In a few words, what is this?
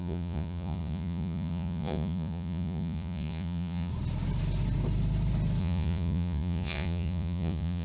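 aircraft engine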